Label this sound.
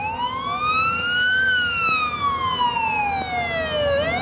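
fire truck siren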